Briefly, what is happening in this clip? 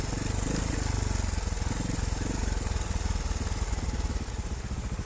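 Trials motorcycle engine running at low revs with an uneven low pulse while descending a steep rocky track.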